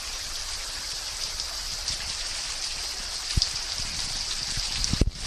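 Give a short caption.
Water dripping and trickling from a moss- and fern-covered rock overhang into a shallow pool: a steady, high patter, with a few soft low thumps.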